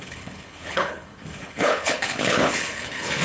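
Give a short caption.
Toddler grappling with large inflated latex balloons: a string of short, irregular bursts of rubbery squeaks and pats on the balloon skin.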